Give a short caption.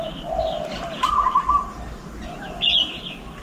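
Several birds calling at once: a steady low warbling chatter with many short high chirps scattered through it, and now and then a short, louder pulsed call.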